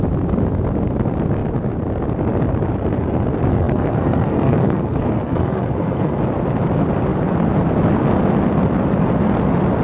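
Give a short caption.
Road and wind noise from a vehicle driving and picking up speed: a steady, loud rush with no clear engine note.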